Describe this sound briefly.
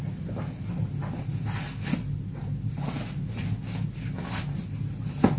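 Fabric rustling and rubbing as a cotton pillowcase is handled and pulled over a pillow.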